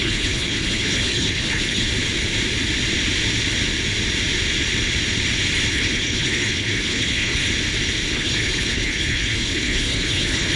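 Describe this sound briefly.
Steady rush of wind on the microphone over the drone of a SYM GTS 250 scooter's single-cylinder engine, cruising at constant road speed.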